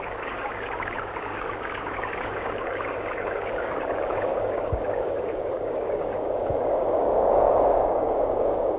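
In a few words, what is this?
noise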